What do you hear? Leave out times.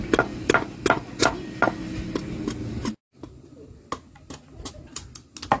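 A cleaver chopping the rind off a squash against a wooden block.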